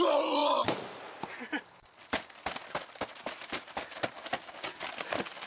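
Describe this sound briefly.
A brief shout and a single sharp crack.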